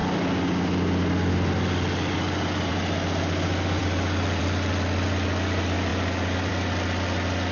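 Cummins NT855G turbocharged inline-six diesel engine of an Onan 230 kW generator set, running at a steady speed with an even, unchanging note.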